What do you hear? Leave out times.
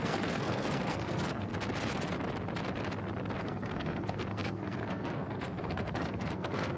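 Wind buffeting the microphone of a camera carried on a moving motorcycle, over the steady low drone of the motorcycle's engine and tyres at cruising speed.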